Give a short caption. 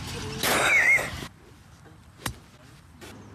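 Golf drivers striking balls.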